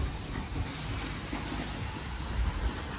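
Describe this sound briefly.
Wind buffeting the microphone: a steady rushing hiss with uneven low rumbling gusts.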